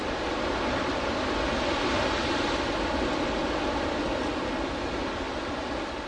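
Steady outdoor harbour ambience: wind on the microphone over a continuous low rumble, fading out at the very end.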